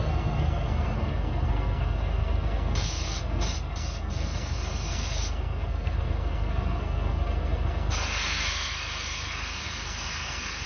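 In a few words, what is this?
spray gun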